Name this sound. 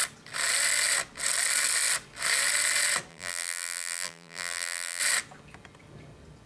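RC car motor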